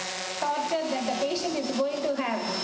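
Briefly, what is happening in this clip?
A woman speaking into a handheld microphone, her voice carried over a public-address system, with a steady hiss of background noise beneath it.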